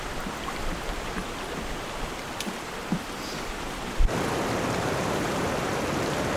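Wind rumbling on the microphone with a few faint knocks. About four seconds in it switches abruptly to the steady rush of ocean surf washing onto a sandy beach.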